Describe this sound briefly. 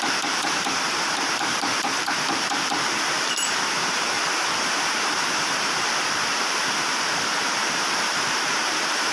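Hammer blows ringing on a steel punch against the hub of a Linde R16 reach truck's load wheel, knocking it loose during a wheel change. A few single strikes come first.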